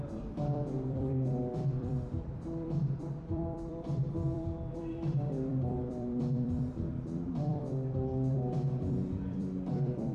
Minsk, Prospekt Nezavisimosti - No Wave Busker
Busker in an underpass, playing songs from Soviet films on his bass accompanied by a drum machine.
Minsk, Belarus